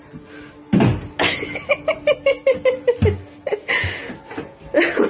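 A person laughing: a quick run of short 'ha-ha' bursts, about five or six a second, starting about a second in, with more laughter near the end.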